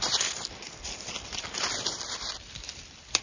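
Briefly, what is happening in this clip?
Footsteps crunching through dry fallen leaves, with rustling and a few sharp clicks and knocks.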